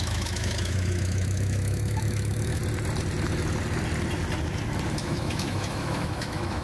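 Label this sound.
truck engine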